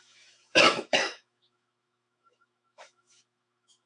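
A person coughing twice in quick succession, two short, loud coughs about a second in.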